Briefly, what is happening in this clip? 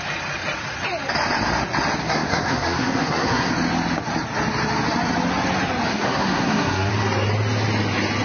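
Heavy truck engine labouring as the truck crawls through deep mud.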